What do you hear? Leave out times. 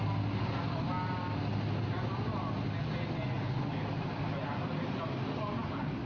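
Road traffic with motor vehicle engines running steadily and a constant low hum throughout. People's voices are heard now and then over it.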